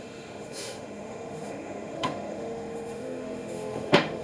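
Motorcycle engine running steadily with a low, even hum, swelling slightly midway. A light click and then a sharp knock about three and a half seconds in, from hands handling a cardboard box.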